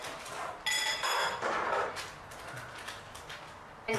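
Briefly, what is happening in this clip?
Spoon clinking and scraping against ceramic bowls while sauce sachets are torn and squeezed over instant noodles, in several short bursts.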